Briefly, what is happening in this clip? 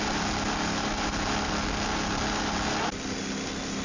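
Mud Buddy 35HD surface-drive mud motor running at full throttle, pushing a jon boat at speed, with a heavy rush of wind and spray.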